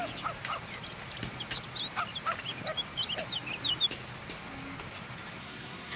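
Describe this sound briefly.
Birds chirping.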